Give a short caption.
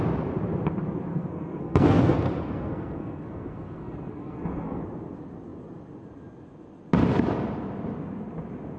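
Aerial fireworks shells bursting overhead: four heavy booms, each trailing off in a long rolling echo, with a few smaller sharp cracks between them.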